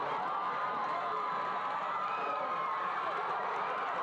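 Football stadium crowd cheering and yelling, many voices overlapping in a steady, loud din as a punt return plays out.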